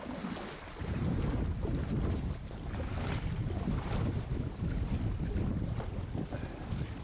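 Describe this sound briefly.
Wind buffeting the microphone of a camera on a kayak.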